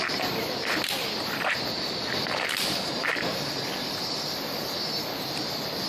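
Sneakers slapping and scuffing on stone paving as runners do warm-up drills, a handful of sharp footfalls in the first three and a half seconds, then quieter as they settle into stretches. A steady high hiss runs underneath.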